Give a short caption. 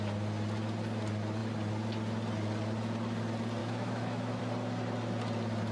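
Mobile scrap shredder running steadily with a constant low hum as it draws a wrecked car into its hopper, with a few faint cracks of metal.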